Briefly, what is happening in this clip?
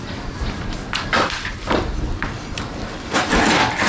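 A cleaver and a kitchen knife chopping raw pork on wooden cutting boards: irregular sharp knocks.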